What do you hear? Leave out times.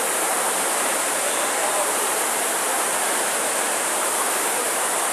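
Several Concept2 air-resistance rowing ergometers running at once, their fan flywheels making a steady rushing whir as the rowers pull through their strokes.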